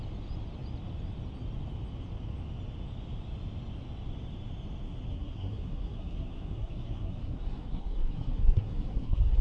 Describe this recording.
Laysan albatross soundscape ... Sand Island ... Midway Atoll ... recorded in the lee of the Battle of Midway National Monument ... open lavalier mics either side of a furry table tennis bat used as a baffle ...laysan albatross calls and bill clapperings ... very ... very windy ... some windblast and island traffic noise ...